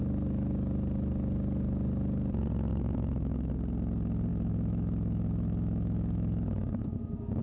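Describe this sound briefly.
Triumph Scrambler 1200 XC's parallel-twin engine running under way, heard raw from the bike. Its note holds steady for stretches and shifts in pitch several times.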